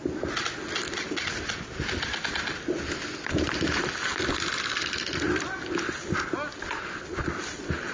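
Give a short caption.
Airsoft gunfire.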